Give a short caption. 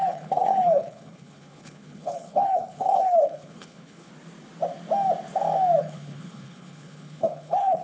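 Spotted dove cooing.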